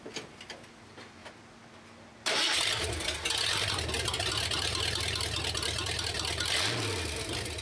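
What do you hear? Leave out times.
1978 Ford F-150's late-model 351 Windsor V8 with a stock cam, running on open exhaust manifolds with no pipes attached.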